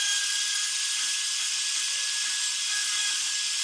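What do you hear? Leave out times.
Spindle motor of a homemade CNC router running steadily with a high whine over a hiss, while its pointed engraving bit carves into a wooden plaque, with a faint crackle of the cut.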